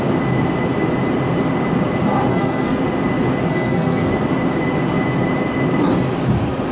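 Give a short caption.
Steady running hum of the Linimo maglev train heard from inside the car.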